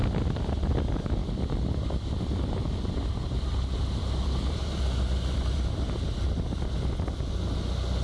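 Outboard motor running steadily at speed, pushing a boat along, with heavy wind buffeting on the microphone and the rush of water from the wake.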